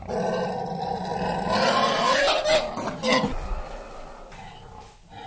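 An animal's calls, fading over the last two seconds.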